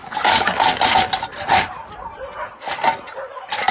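Wire cage trap rattling and clanking as a panicking trapped cat scrambles against its mesh walls, in quick runs of clatter with the loudest knock near the end.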